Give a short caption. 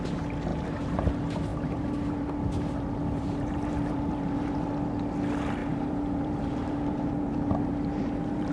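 Distant ferry's engines droning steadily across the water over wind and lapping waves.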